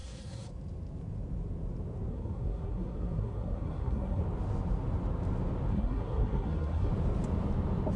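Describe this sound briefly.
Cupra Born VZ electric car accelerating hard, heard from inside the cabin: road and tyre noise grows steadily louder as speed builds, with a faint rising electric-motor whine.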